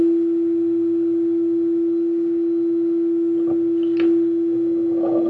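A steady single-pitched hum runs throughout, with a few faint light clicks in the second half as the hand arbor press is worked.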